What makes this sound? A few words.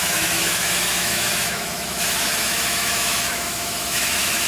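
cutting torch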